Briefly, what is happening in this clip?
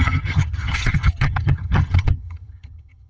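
Handling noise on a camera mounted to a crashed Yamaha YZ400F dirt bike: scrapes and knocks as the bike is moved and lifted out of the grass.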